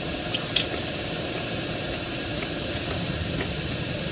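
Steady hiss of compressed air leaking out of a Freightliner M2's rear air suspension through hairline cracks, with the engine off, while the air bag deflates and the suspension settles. A few faint ticks in the first second.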